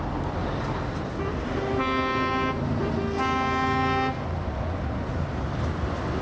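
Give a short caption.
Lorries and cars passing slowly in a convoy, their diesel engines running steadily.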